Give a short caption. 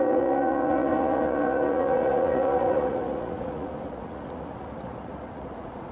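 Union Pacific diesel locomotive's air horn sounding a chord in a series of blasts as the train approaches from a distance.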